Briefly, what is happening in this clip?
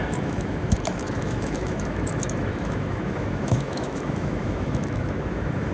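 Imitation gold jewellery with pearl drops clinking and jingling as it is handled: a few light metallic clicks.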